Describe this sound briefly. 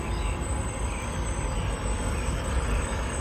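Whine of the radio-controlled model ferry's drive motors.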